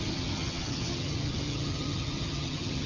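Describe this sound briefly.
Vertical panel saw cutting a sheet of MDF: a loud, steady machine noise of the motor and blade.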